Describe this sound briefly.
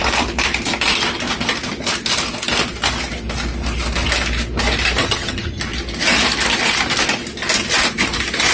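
Parchment paper crinkling and rustling under hands pressing and stretching pizza dough flat on it, with soft, irregular scrapes throughout.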